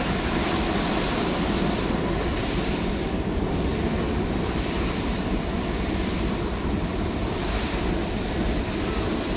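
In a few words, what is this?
balloon burner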